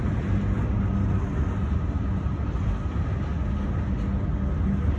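CSX freight train with diesel locomotives and empty coal hopper cars rolling on the rails: a steady low rumble.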